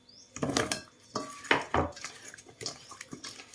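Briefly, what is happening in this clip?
Hands mixing potato slices in batter in a stainless steel bowl: irregular wet squelches with taps and clinks against the metal.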